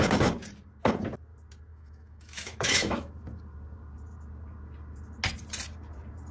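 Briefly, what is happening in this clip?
Hammer striking a thin strip of sheet metal on a workbench.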